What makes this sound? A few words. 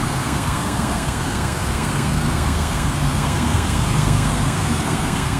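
floodwater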